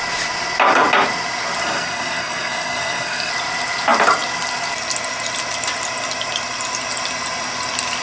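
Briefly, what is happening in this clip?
Cooking in a frying pan on a gas range: several sharp knocks and clatters of utensils against the pan.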